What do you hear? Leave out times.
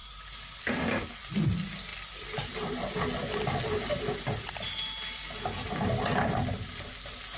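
Sliced onions sizzling in hot oil in a frying pan, stirred with a silicone spatula that knocks and scrapes against the pan now and then.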